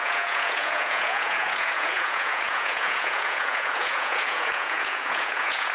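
Audience applauding steadily, a dense run of many hands clapping at once.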